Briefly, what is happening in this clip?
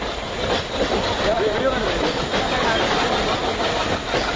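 Train running along the track, heard from on board: a steady rumble with occasional clacks of the wheels over the rails.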